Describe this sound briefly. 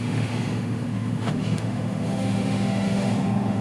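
Breath blown in short puffs into a smoking pine-needle tinder bundle that holds a friction-fire ember, coaxing it toward flame.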